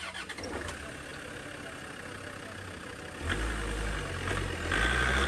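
Land Rover Defender 90's diesel engine running at idle, then getting louder with a deeper rumble from about three and a half seconds in as the vehicle pulls away and drives up close.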